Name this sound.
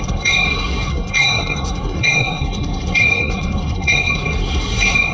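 locomotive bell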